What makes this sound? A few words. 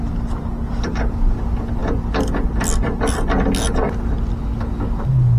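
ratchet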